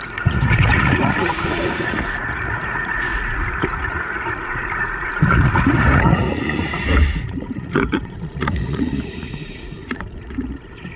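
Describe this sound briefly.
Scuba diver breathing through a regulator underwater.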